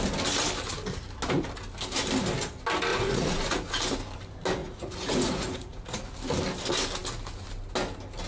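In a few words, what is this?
plastic wrap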